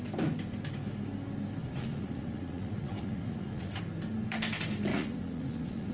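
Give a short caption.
A few light clicks and knocks.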